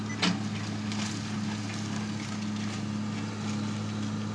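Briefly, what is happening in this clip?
Hitachi EX200 hydraulic excavator's diesel engine running steadily while its bucket tears into a wood-frame house, with several bursts of wood splintering and siding and roofing crashing down.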